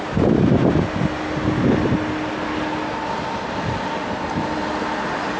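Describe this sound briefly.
Wind buffeting the microphone in irregular gusts, with an electric train running through on a far track.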